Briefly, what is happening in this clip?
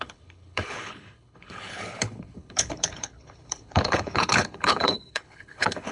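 Restaurant dishware (ceramic bowls, plates and small sauce cups) clinking and clattering as it is set down and stacked on a wooden table, in irregular bursts of knocks.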